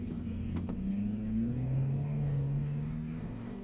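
Ford F-250 Super Duty pickup's engine pulling away, heard from inside the cab: its note rises about a second in, levels off, then fades toward the end.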